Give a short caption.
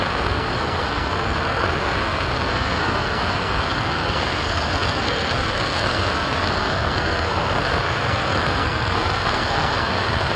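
RS-25 liquid-hydrogen/liquid-oxygen rocket engine firing at steady thrust, mid-way through a long hot-fire test: a steady, unbroken rushing noise with no change in level.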